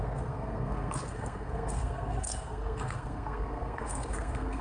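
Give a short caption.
A person chewing a mouthful of spaghetti: faint, wet smacking and squishing mouth sounds in irregular clicks.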